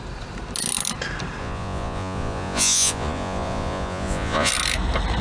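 Hand socket ratchet tightening a tow hook's mounting bolt: three short runs of ratchet clicking about two seconds apart as the handle is swung back and forth.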